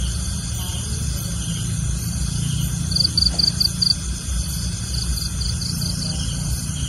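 Outdoor ambience: a high chirping call comes in runs of five to seven quick chirps, several times, over a steady low rumble.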